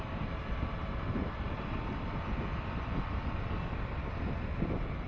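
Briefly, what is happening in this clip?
Honda Foreman 520 ATV's single-cylinder engine running steadily while under way, with wind buffeting the microphone.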